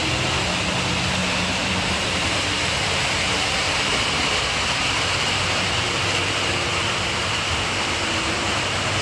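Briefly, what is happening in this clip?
Model railway trains running on the layout: a steady whirring hiss of small electric motors and wheels on the track, with a faint low hum underneath.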